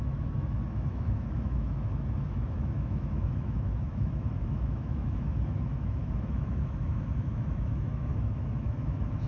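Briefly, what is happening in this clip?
Shanghai maglev train running at high speed, heard inside the passenger cabin: a loud, steady low rumble of air and car body noise with a faint steady whine above it.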